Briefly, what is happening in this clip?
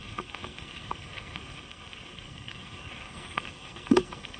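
Mountain bike rolling fast down a gravel road: a steady crunch and hiss of tyres on loose gravel, broken by a few sharp rattling knocks from the bike as it jolts over bumps.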